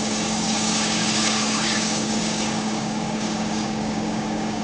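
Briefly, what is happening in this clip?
Tortillas for enchiladas frying in a very hot pan: a steady sizzle and hiss that swells several times, over a constant low hum.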